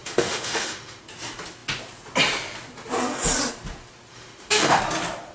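Irregular knocks, scrapes and rustles of computer hardware being moved about and set down on a wooden table, with a few sharper clatters about two, three and four and a half seconds in.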